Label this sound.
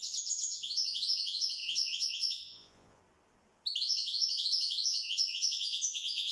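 goldfinch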